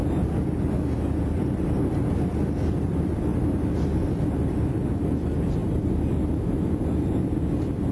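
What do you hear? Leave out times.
Steady cabin noise inside a Boeing 737-700 climbing out after takeoff: the CFM56-7B turbofan engines and the airflow make an even low rumble with a steady hum, unchanging throughout.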